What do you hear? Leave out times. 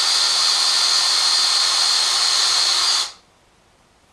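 Cordless drill running steadily at one speed, boring into a block of wood.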